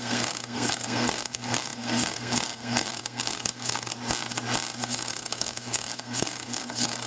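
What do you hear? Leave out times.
MIG welder arc crackling and sputtering as a weld bead is run on a steel steering shaft.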